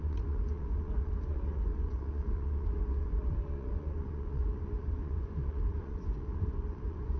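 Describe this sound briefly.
Cabin sound of a Boeing 737 MAX 8-200 taxiing before takeoff: its CFM LEAP-1B engines at idle give a steady hum with a constant tone over a low rumble. A few faint clicks are heard now and then.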